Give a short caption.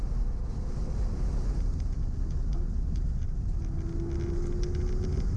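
Porsche engine heard from inside the cabin at track pace, its revs rising and falling through the corners over a steady low road and wind rumble.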